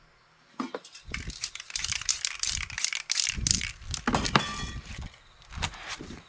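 Aerosol spray paint hissing in a quick run of short bursts as black strokes are sprayed along a paper edge. About five and a half seconds in comes a sharp knock and the rustle of a paper mask being lifted.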